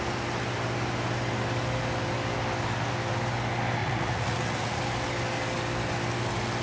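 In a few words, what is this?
mechanical hum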